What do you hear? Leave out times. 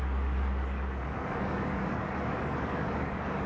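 Airbus A320 cabin noise in flight: a steady roar of airflow and jet engines with a deep rumble.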